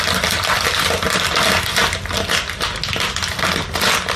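Plastic food packet crinkling and crackling as it is handled, in dense irregular clicks.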